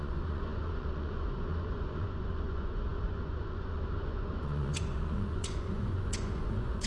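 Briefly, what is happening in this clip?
Steady road and engine noise of a car being driven, a low rumble and hiss.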